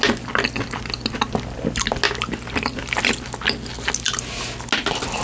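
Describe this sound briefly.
Close-miked biting and chewing of cream puffs topped with white chocolate, chocolate chips and sliced almonds, with many sharp crunches and crackles.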